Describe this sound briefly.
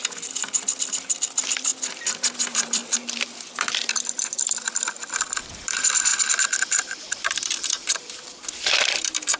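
Rapid metallic clicking and rattling of a hand tool driving in the screws of a plastic underbody panel (lower engine cover), hand tight.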